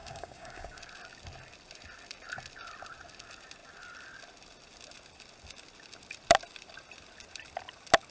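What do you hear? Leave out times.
Underwater sound of spearfishing heard through a camera housing: a series of sharp knocks and clacks.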